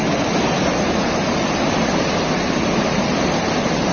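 Rushing whitewater in an artificial canoe slalom channel: a steady, loud noise of fast churning rapids that does not let up.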